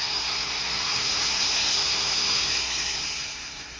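Small electric motor whirring: it spins up, runs steadily for about three seconds, then winds down near the end.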